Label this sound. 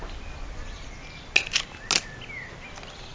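wire cutters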